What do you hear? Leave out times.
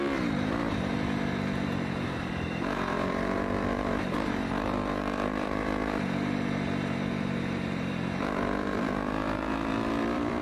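Dirt bike engine revving hard in repeated surges, its pitch climbing with each twist of the throttle and dropping as it is rolled off.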